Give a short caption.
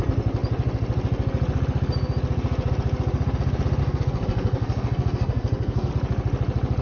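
Motorcycle engine running steadily, its exhaust beat pulsing fast and even.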